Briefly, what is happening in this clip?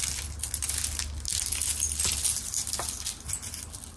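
Costume jewelry clinking and rattling: metal chains, beads and bracelets knocking together as they are pulled out of a tangled pile.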